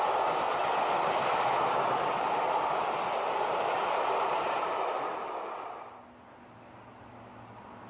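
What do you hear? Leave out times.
Diesel-hauled train of passenger coaches running through at speed, a steady rumble of wheels on the rails.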